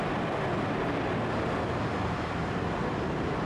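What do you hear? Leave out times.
A McDonnell Douglas MD-11F freighter's three jet engines at takeoff thrust as it lifts off and climbs away: loud, steady jet noise.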